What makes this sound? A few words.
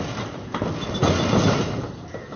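footsteps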